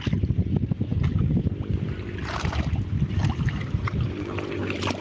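Muddy paddy water sloshing and splashing as a person wades and gropes by hand in the mud, picking snails. There is a steady churn of small splashes, with two brighter splashes about halfway through and near the end.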